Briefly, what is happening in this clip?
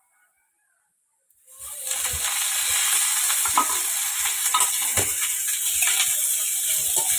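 Sliced onions sizzling as they fry in a black pan over a wood fire, stirred with a steel spoon that scrapes and clicks against the pan.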